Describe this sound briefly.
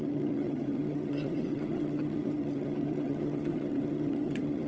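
Jet airliner cabin noise in flight: a steady, even rush of engine and airflow noise heard through the fuselage, with a few faint ticks.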